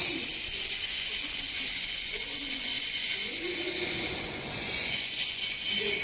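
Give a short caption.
E7 series Shinkansen train coming to a stop.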